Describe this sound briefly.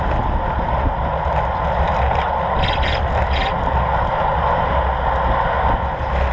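Steady rush of wind on the microphone of a camera riding along on a road bike, with tyre and road noise underneath.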